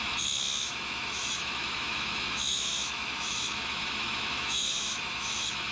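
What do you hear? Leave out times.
A tool and cutter grinder running with a steady high whine while a boring bar tip is passed back and forth across its cup wheel.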